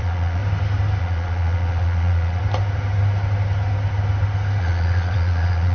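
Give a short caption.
A steady low hum runs throughout, with the faint sizzle of lentil fritters deep-frying in hot oil.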